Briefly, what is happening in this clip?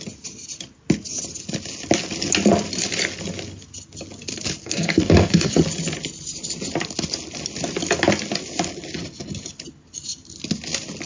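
Crunchy reformed gym-chalk blocks crushed and crumbled by hand: dry crunching and crackling in irregular bursts with short pauses between squeezes, and loose powder and crumbs pattering down.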